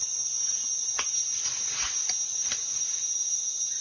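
Insects trilling steadily at a high pitch, with a few faint clicks or knocks about a second to three seconds in.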